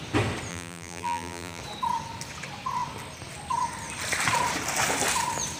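A bird repeats a short single note about once a second, with thin higher chirps from other small birds. About four seconds in comes a second or so of splashing as rhesus macaques play in the muddy water.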